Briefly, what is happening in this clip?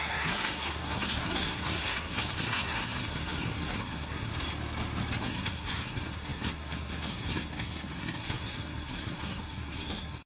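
Farm tractor's diesel engine running steadily while working a rotary tiller through the soil.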